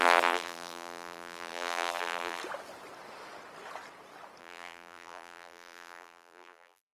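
Water washing in surges, with two swells in the first few seconds, then dying away until the sound cuts off near the end.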